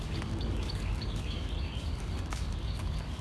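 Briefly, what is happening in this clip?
Outdoor park ambience: birds chirping faintly over a steady low rumble, with a few soft clicks.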